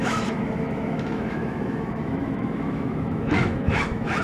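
Steady hum of woodshop machinery, with three or four sharp knocks about three and a half seconds in.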